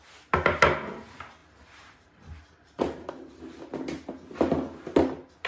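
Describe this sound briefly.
Kitchen knife chopping on a wooden cutting board.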